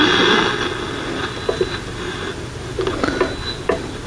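Zenith A-410-L solid-state table radio hissing with AM static as its dial is tuned off-station between broadcasts; the hiss drops lower after about two seconds, and a few faint clicks come near the end.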